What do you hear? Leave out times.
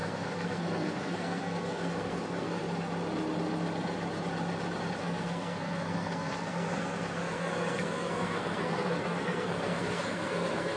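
Argo amphibious ATV's engine running steadily.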